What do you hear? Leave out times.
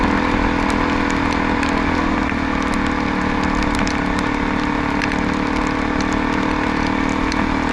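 Suzuki DR-Z400E single-cylinder four-stroke engine running under way on a dirt track, the note steady most of the time and dropping briefly several times before picking up again, with scattered faint ticks.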